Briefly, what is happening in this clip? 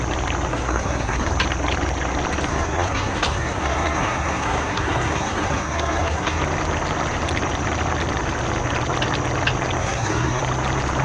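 Pot of curry boiling and bubbling steadily, with a few sharp ticks, over a steady low hum and a thin high tone.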